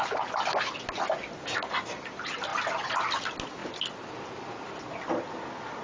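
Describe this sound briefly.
Shallow bathwater splashing and sloshing as a hand moves through it in a tub.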